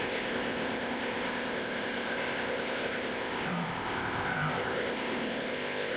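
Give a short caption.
Nissan R32 Skyline's turbocharged RB20DET straight-six running hard on track through a 3-inch turbo-back exhaust, revs climbing and dropping several times with gear changes.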